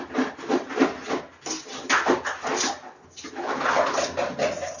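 Steel spatula scraping and tossing rice in an aluminium kadai, in quick repeated strokes.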